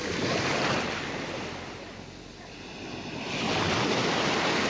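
Two swells of rushing noise from small sea waves washing in, mixed with wind on the microphone; the second swell is the louder.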